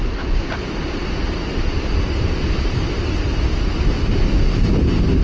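Wind buffeting the microphone: a loud, gusty low rumble that swells about four and a half seconds in.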